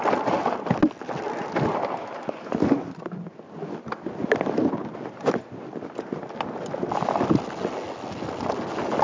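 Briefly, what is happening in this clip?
Downhill mountain bike riding fast over a dirt and rocky trail, picked up by a helmet-mounted camera: a continuous rough rumble of tyres on dirt with frequent sharp knocks and rattles from the bike over stones and roots.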